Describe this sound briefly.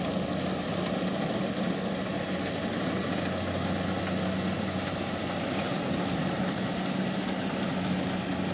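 Kubota DC-70 rice combine harvester working a rice field: its engine runs at a steady hum, with a dense, even mechanical rush from the machine cutting and threshing over it.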